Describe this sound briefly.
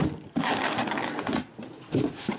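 Cardboard case and shrink-wrapped trading card boxes being handled and unpacked.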